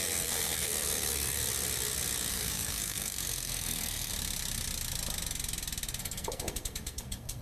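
Road bike's rear freewheel ticking as the wheel coasts to a stop after pedaling ends: a fading whir, then clicks that slow down and stop near the end.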